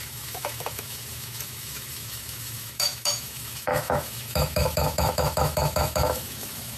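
Metal fork clinking against a ceramic bowl of pancake batter: two sharp knocks about two and a half seconds in, then a quick regular run of about a dozen clinks, some five a second, for two and a half seconds. Sausage patties sizzle in a frying pan underneath throughout.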